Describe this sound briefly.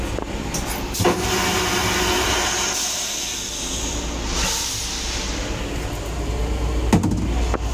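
Steady low rumble of an LIRR M9 railcar heard from inside its restroom.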